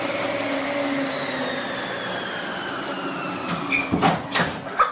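A treadmill's motor running with a whine that slowly falls in pitch as the belt slows, then several knocks and thumps near the end.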